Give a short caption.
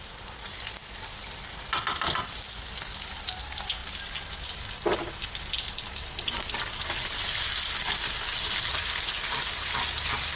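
Sliced shallots and garlic sizzling in hot oil in a wok.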